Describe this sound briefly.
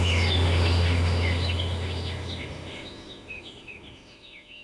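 Birds chirping over a steady low drone.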